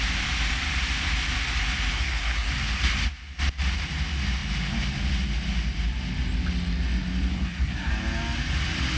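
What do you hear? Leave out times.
Race car engine running hard at racing speed, heard on board through heavy wind and road rumble; the engine note rises and falls with throttle and gear changes, with a couple of brief sudden dips in level.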